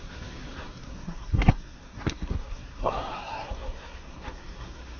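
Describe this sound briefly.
Footsteps of a hiker on a leaf-covered dirt trail, an irregular run of crunches and scuffs.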